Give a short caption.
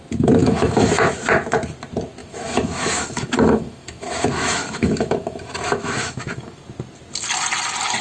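A kitchen knife cuts raw pumpkin, a series of uneven chopping strokes.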